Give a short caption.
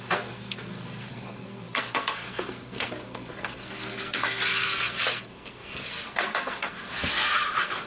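Square steel pizza pans clanking and scraping on a metal pizza peel and the oven deck as they are slid into a deck oven.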